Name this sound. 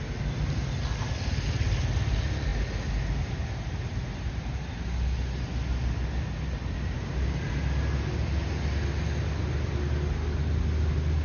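street ambience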